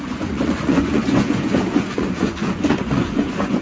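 Hollow plastic ball-pit balls rattling and clattering against each other as they are stirred up and tossed, a dense run of quick clicks.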